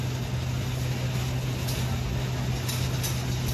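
Steady low mechanical drone with a constant hum, typical of an indoor shooting range's ventilation fans, with a few faint clicks in the second half.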